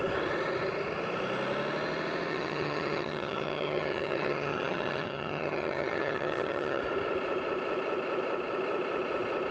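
Radio-controlled MAN 8x8 tipper truck running, its engine sound rising and falling in pitch as it creeps through shallow water, with a high whine that falls in pitch a few times.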